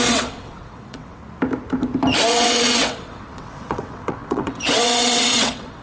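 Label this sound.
cordless drill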